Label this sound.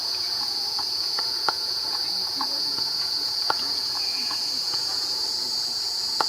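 insects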